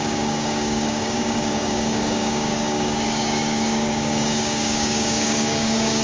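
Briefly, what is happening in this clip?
Steady hum of vacuum-coating plant machinery running: a constant drone holding several steady tones, with short spells of hiss now and then.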